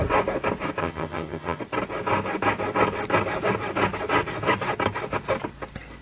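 Jeweler's saw with a fine 2/0 blade sawing through a coil of 16-gauge varnished copper wire to cut jump rings: quick, even back-and-forth rasping strokes that stop just before the end.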